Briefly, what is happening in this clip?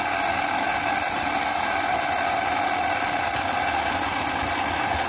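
Cordless battery saw running and cutting through a 0.75 mm light-steel C-channel, its reciprocating blade rasping steadily through the thin galvanized metal.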